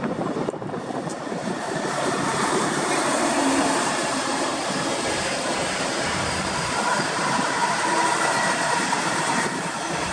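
A consist of Union Pacific diesel-electric freight locomotives, EMD SD70M units followed by a GE ES44AC, passing close by with their engines running and wheels rumbling on the rails. The sound builds as the locomotives approach, is loudest about three and a half seconds in, and stays steady as the rest of the units go by.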